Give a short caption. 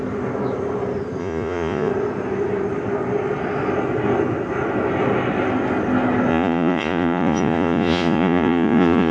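A low engine drone that grows steadily louder.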